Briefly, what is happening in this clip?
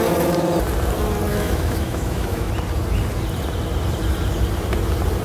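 Minnesota Hygienic honey bees buzzing close by, a steady hum of wings.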